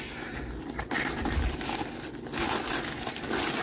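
Nylon fabric and webbing of a placard's magazine pouches rustling and scuffing as hands open and handle them, with a few faint scattered knocks.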